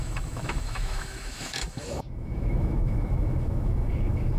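Road and engine rumble inside a moving car picked up by a dashcam, with a few sharp clicks. About two seconds in, the sound switches abruptly to a duller, steady road rumble that slowly grows louder.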